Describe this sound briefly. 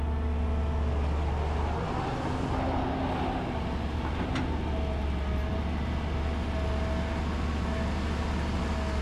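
Caterpillar tracked excavator's diesel engine running steadily under load, with a hydraulic whine that rises and falls in pitch as the arm digs, swings and dumps soil into a dump truck. A few sharp knocks from the bucket and falling dirt.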